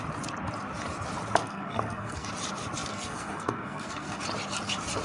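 Wire pot scourer scraping loosened rust off a Moulinex blender motor's metal body under water, a continuous scratchy rubbing with small splashes. A single sharp knock about a second in.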